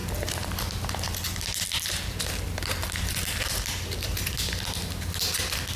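Foil pouch of a COVID-19 rapid antigen test cassette being opened and crinkled in gloved hands: a continuous run of sharp crackles and rustles, busiest about two seconds in and again near the end.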